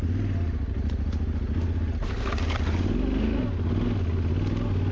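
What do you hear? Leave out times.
Adventure motorcycle engine running while being ridden off-road, the revs rising and falling several times, with clatter from the bike.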